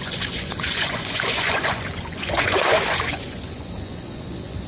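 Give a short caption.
Water splashing and sloshing close by in several short bouts.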